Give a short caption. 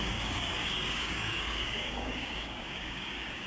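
Steady rain falling on the street and sidewalk. A city bus drives past on the wet road.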